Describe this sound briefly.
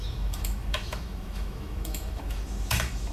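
Computer keyboard keystrokes, sparse and irregular, as lines of code are split and indented. A steady low hum runs underneath.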